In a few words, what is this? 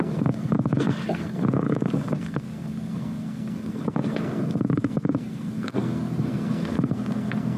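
boat engine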